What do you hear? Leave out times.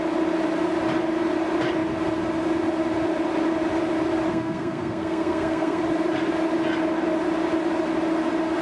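Steady, loud drone of a docked ferry's machinery, a constant low hum with overtones, with a few short knocks over it.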